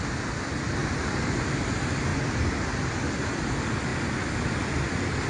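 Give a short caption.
Steady rushing roar of a large waterfall and foaming river rapids.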